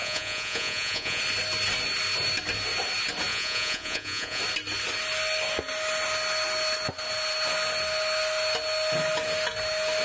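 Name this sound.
electric motor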